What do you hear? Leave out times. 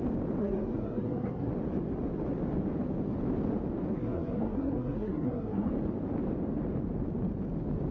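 Car driving along a gravel road, heard from a camera mounted outside the car: a steady rush of wind buffeting the microphone over the rumble of tyres on gravel.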